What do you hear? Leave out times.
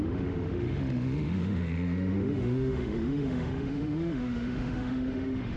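Two-stroke dirt bike engine at race pace, heard from on the bike, its pitch climbing and dropping again and again as the rider accelerates, shifts and rolls off through the course.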